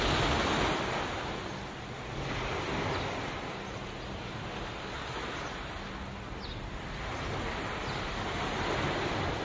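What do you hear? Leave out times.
Ocean surf: waves breaking and washing up a sandy beach.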